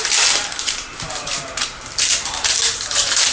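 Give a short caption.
Wrappers of 2018 Panini Contenders football card packs being torn open and crinkled by hand, in irregular bursts of crackling.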